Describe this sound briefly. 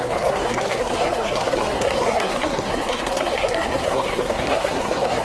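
Bath water trickling and flowing in a steady, gentle stream.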